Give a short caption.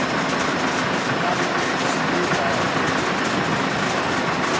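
Steady mechanical running noise with a couple of brief knocks.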